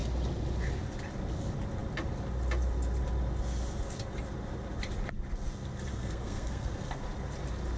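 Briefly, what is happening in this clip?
Sport-fishing boat's engine running with a steady low rumble, with scattered sharp clicks and knocks on deck.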